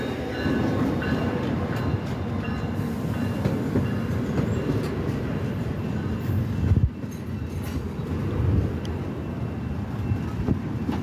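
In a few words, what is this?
passenger train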